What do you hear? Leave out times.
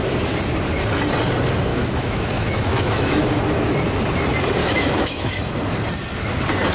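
A train's railcars rolling past.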